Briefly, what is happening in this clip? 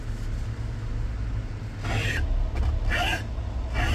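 DeWalt quick-release bar clamps clicking as they are undone.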